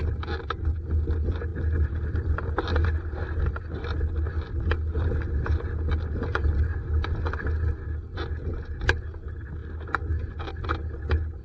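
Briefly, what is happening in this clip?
Wind rumbling on the microphone, with many small knocks and splashes from a Laser sailing dinghy and the water around it.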